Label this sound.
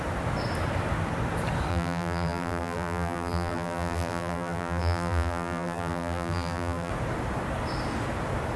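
chirping animal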